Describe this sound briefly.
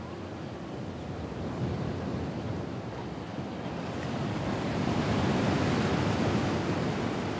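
Recorded ocean surf.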